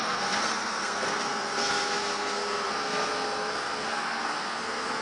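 ÖBB Taurus electric locomotive moving along the station tracks. Its electric drive gives a steady whine of several tones over a running rumble, and the tones step up slightly in pitch about halfway through.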